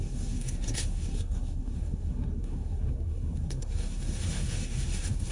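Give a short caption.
Car engine idling as a steady low hum.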